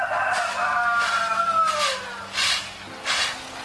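A rooster crowing once: a long call that falls in pitch as it fades about two seconds in. A straw broom sweeps a dirt yard, with its strokes heard again near the end.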